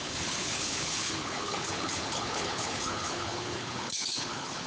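Steady background hiss, with a few light ticks around two to three seconds in and one sharp metallic clink about four seconds in as a butcher's knife is handled on the metal-strewn table.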